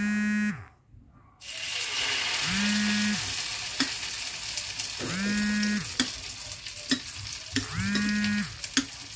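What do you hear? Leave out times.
Battered crab sticks frying in a pan of hot oil.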